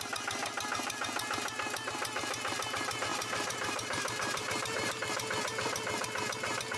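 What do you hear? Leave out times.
Quick G1000 Boxer hand tractor's single-cylinder diesel engine running under load with a fast, even chugging as it works a muddy paddy.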